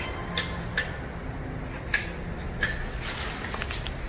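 Light, scattered clicks and taps over a low steady hum, from the speed-range levers and controls of a geared-head lathe being shifted.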